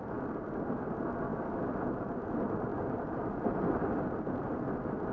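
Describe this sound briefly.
Car cruising at highway speed, heard from inside: steady road and tyre noise with a few light knocks.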